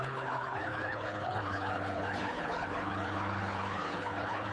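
Studio audience laughing in a steady, continuous wave.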